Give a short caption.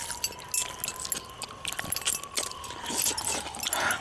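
Light metallic clinks and jangling as a hand scoops food from a steel plate, with metal bracelets and rings knocking against the plate.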